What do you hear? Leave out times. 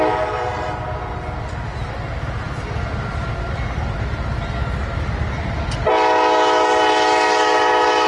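Norfolk Southern freight locomotive's air horn sounding the grade-crossing signal: two long blasts, a short one and a final long one, each a loud multi-note chord.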